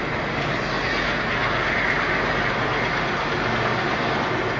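MLW diesel freight locomotive running at a distance: a steady engine drone under an even hiss, swelling slightly about two seconds in.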